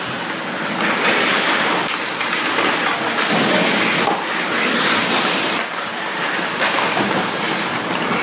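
Ice hockey play: skate blades scraping and carving across the ice, with sticks clattering and one sharp knock about four seconds in.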